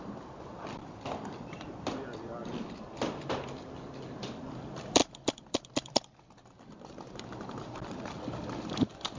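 Milsig paintball marker firing a rapid string of about seven sharp shots in roughly one second, about five seconds in.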